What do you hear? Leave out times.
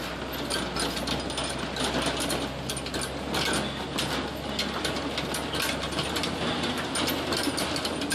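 Swamp buggy engine running steadily as the open vehicle drives over a bumpy sand trail, with many short rattles and knocks from the vehicle throughout.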